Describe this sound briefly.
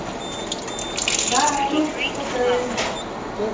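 Water running steadily from the flexible spout of an Enagic LeveLuk (Kangen) water ionizer into a plastic cup in a sink. The machine is on its strong acidic setting, which also puts out a pH 11.5 alkaline stream.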